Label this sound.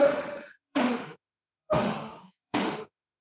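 sighing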